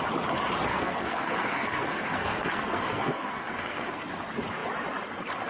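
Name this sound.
water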